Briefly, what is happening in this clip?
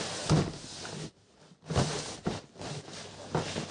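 Packing tape being torn off a cardboard carton, with the cardboard flaps and plastic wrapping handled: irregular bursts of tearing, scraping and crinkling, broken by short pauses.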